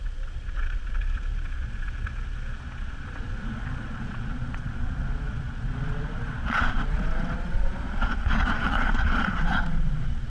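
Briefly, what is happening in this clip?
Volvo car engine running low.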